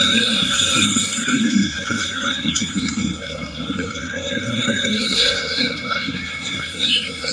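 A Sonalika DI 50 tractor's diesel engine running at a distance, getting fainter as the tractor drives away. A steady high-pitched buzz runs underneath.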